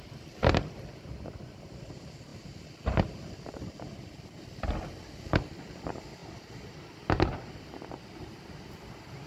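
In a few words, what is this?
fireworks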